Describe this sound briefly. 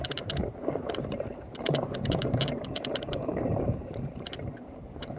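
Mountain bike rattling and clattering over a bumpy dirt track, with a rumble from the tyres.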